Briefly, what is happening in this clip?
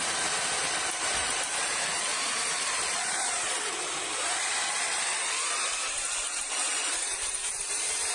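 Electric drill boring pin holes through the steel axle and hex coupling of a rotary tiller. It runs steadily with its pitch sagging and rising as the bit bites.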